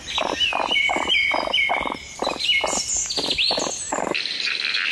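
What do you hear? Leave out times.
A run of different animal calls spliced one after another.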